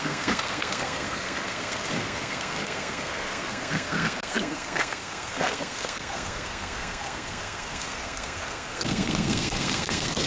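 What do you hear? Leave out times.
Young monkeys and a puppy playing on dry leaf litter: scattered short squeaks.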